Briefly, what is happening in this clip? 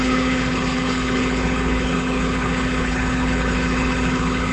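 Walking excavator's engine and hydraulics running with a steady, even hum that briefly shifts in pitch a few times.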